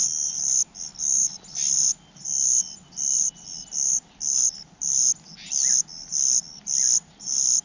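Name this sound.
nestlings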